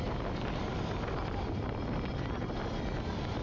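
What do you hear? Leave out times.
ATV engine running steadily while riding over a sandy dirt trail, under a dense low rumble of riding noise.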